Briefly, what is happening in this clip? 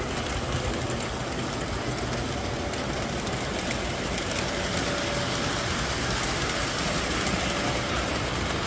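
Model electric trains running around a layout: a steady rumble of wheels and motors on the track.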